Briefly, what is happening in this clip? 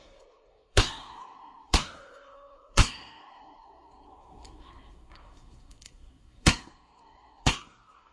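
Gunshots, each followed at once by the ringing clang of a hit steel target, with the targets ringing at different pitches.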